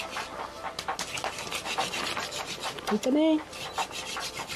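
Fire being made by hand drill: a wooden stick twirled between the palms against a wooden hearth board, a quick dry rubbing and scraping. A brief voice sounds about three seconds in.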